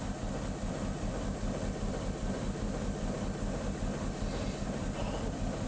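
Steady running noise inside the cab of a TEM2 diesel shunting locomotive under way: the locomotive's six-cylinder PD1M diesel engine running, mixed with the rumble of the wheels on the rails.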